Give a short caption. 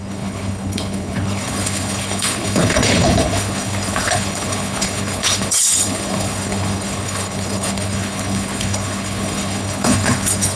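A pot of soup simmers with a steady bubbling hiss while a metal ladle stirs it, clinking and scraping against the granite-coated wok about a dozen times at irregular intervals. A faint steady low hum runs underneath.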